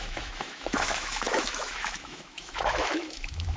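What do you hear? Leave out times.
A small hooked bass splashing at the water's surface several times as it is reeled to the boat and swung out of the water, with quick clicking from the fishing reel and rod handling.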